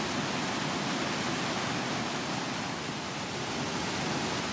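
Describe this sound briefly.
Small waterfall cascading over rock.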